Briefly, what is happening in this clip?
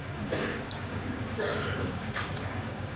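Eating and handling of strawberries: scattered sharp clicks and smacks at uneven intervals.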